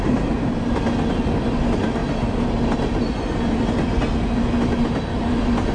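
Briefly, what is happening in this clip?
Loaded freight train of open hopper cars rolling past at speed: a steady, continuous rumble and rattle of steel wheels on the rails, with a low steady drone underneath.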